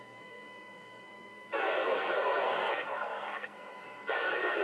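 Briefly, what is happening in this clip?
Police scanner feed: two bursts of radio transmission, heavy with static, that key in and cut off abruptly.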